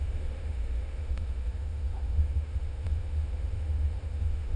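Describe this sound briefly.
Low, muffled rumble of a Jeep driving slowly along a rough dirt trail, picked up by a camera mounted on its hood.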